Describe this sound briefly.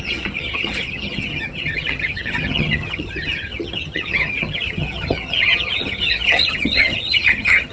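A flock of young chicks and goose goslings peeping: a dense, unbroken chorus of short, high cheeps from many birds at once.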